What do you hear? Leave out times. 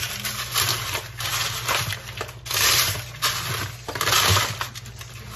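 Hands crumbling cornbread in a disposable aluminium foil pan: irregular crunching and rustling.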